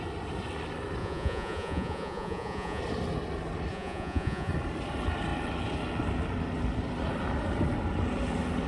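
Light helicopter flying overhead: steady rotor chop with turbine engine noise, gradually growing louder.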